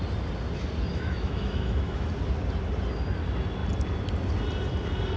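Steady low background rumble, with a single faint click about three and a half seconds in.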